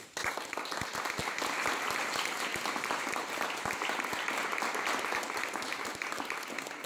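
Audience applauding, starting suddenly a moment in and going on steadily, with many separate hand claps audible.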